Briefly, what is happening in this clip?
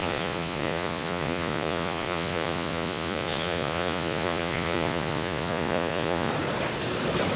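Steady, even rushing noise of wind over the camera microphone, with no distinct events.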